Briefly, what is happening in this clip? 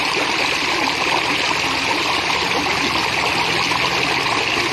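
Water running steadily over and between rocks in a small stream, a continuous even rushing.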